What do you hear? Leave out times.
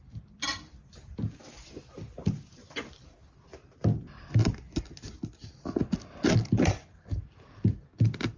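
Metal utensils scraping and clinking in a large metal pot of cooked rice pilaf, with scattered knocks of dishes.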